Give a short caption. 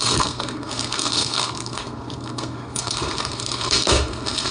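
Tissue paper rustling and crinkling as it is handled and unwrapped by hand.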